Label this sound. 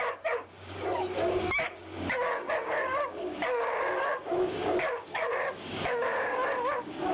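dog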